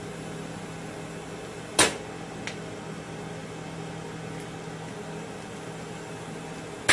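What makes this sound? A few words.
glue dispenser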